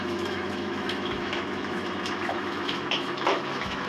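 Sliced onions sizzling in hot oil in a kadhai, a steady frying hiss, with two sharp clicks about three seconds in.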